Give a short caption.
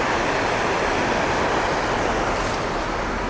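River water rushing over rocks.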